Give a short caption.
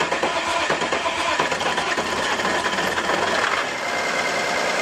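Audi A6 C5's 2.5 TDI V6 diesel engine being started and running, on its first start after a turbocharger replacement.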